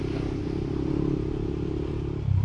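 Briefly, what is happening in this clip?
Motorcycle engine running under way, heard from the rider's own bike.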